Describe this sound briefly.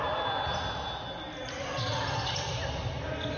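Indoor volleyball rally on a hardwood gym court: the ball being struck, sneakers squeaking on the floor several times, and players calling out. It all echoes in a large hall.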